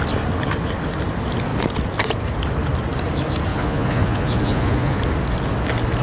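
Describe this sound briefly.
Two Welsh springer spaniels licking and eating a soft cake.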